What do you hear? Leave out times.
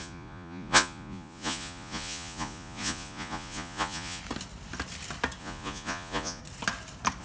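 Flat steel shovel blade slapping and scraping packed dirt, shaping and smoothing a dirt jump.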